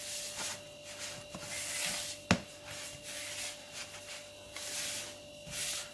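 Hands kneading and mixing soft, floury dough in a wooden bowl: repeated soft rubbing and squishing, with one sharp knock against the bowl about two and a half seconds in. A faint steady electrical hum runs underneath.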